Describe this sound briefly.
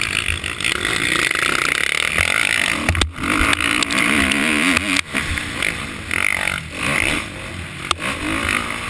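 Kawasaki KX450F motocross bike's 449cc single-cylinder four-stroke engine, heard from a camera mounted on the bike as it is ridden hard on a dirt track. The engine revs rise and fall as the throttle opens and closes through the turns.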